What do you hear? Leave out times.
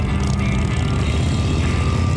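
Motorcycle engine running under way.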